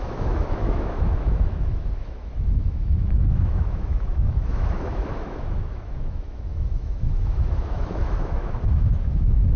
Sea soundscape, somewhere near Ancona, Italy.
Recorded with Zoom H6, xy capsule
ancona, beach, coast, field-recording, italy, marche, sea, seaside, shore, shoreline, soundscape, stones, water, waves